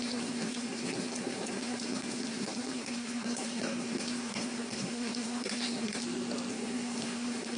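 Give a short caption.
Small long-haired dog chewing a raw chicken neck: faint, scattered crunches and clicks of bone and gristle, a couple of them louder, over a steady low hum.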